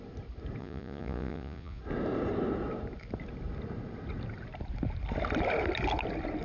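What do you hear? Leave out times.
Muffled water sloshing and gurgling against an underwater camera as a snorkeler swims, arms sweeping through the water in uneven strokes.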